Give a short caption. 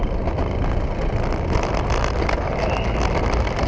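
Mountain coaster sled running fast down its metal rail track: a steady rumble of the wheels on the rail, mixed with wind rush on the helmet-mounted camera.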